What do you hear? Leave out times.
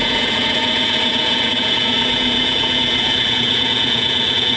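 Unlubricated 3D-printed ASA helical gear train running up in speed, from about 6,000 to 20,000 rpm: a steady mechanical whine made of several tones, some of them slowly rising in pitch, over a rushing noise.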